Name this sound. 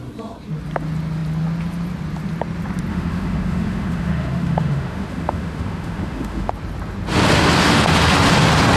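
bus engine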